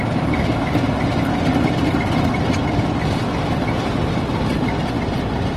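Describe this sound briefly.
Diesel engine of an Electroputere LDE2100 (060-DA) diesel-electric locomotive running while it shunts, with wheels clicking over the rails, growing gradually fainter.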